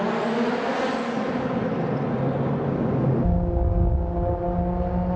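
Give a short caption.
Nissan Skyline R34 GT-R's twin-turbo RB26 straight-six accelerating hard in two long pulls, its note climbing steadily in pitch each time before dropping back.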